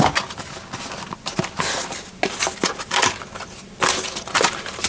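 Cardboard shipping box being opened: a tear strip ripped along the box right at the start, then faint scattered rustles and taps of cardboard flaps and packing being handled.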